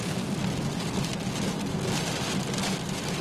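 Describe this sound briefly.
Heavy rain pelting a car's windshield and body, heard from inside the car over a steady low rumble.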